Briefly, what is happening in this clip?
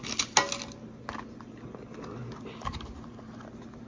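A cardboard trading-card hanger box being handled and opened by hand.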